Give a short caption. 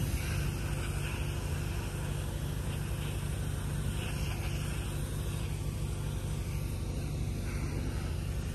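1989 Honda Accord's four-cylinder engine idling steadily through a patched-up exhaust.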